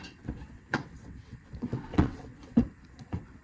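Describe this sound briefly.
Irregular clicks, taps and clatter of hand tools and plastic trim clips and screws being worked loose from a car's bumper and fender liner.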